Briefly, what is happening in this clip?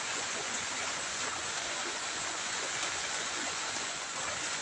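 Heavy rain falling in a steady, unbroken hiss.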